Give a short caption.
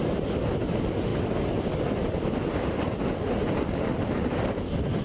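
Wind rushing over the microphone of a bicycle-mounted camera on a fast downhill run: a loud, steady, rumbling buffet with no let-up.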